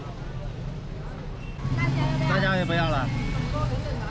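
Busy street noise dominated by a motor vehicle's low, steady engine hum close by. The hum grows louder about two seconds in, and a voice talks over it.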